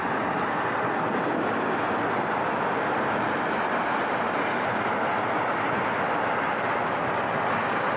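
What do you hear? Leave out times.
Distant city traffic noise: a steady rush that grows slowly louder.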